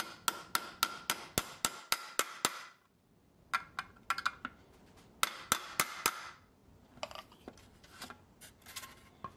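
Small hammer tapping a steel punch to set a rivet in a toy truck's sheet-steel part: a quick run of about ten sharp metallic taps at roughly four a second, then shorter bursts of taps after a pause, lighter near the end.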